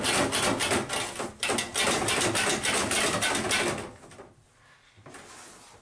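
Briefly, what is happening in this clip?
PEX plastic tubing being pushed and worked through the porcelain trap of a toilet to dislodge jammed toys, with continual scraping and clattering knocks.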